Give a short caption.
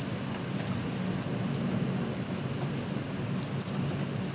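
Heavy thunderstorm downpour: rain pouring steadily onto a street and pavement, an even hiss with a low continuous rumble underneath.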